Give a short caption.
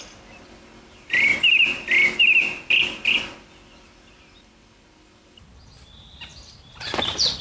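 A bird calling in runs of sharp, quickly repeated chattering notes.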